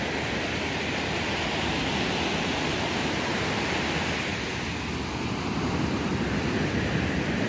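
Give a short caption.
Surf washing up a sandy beach.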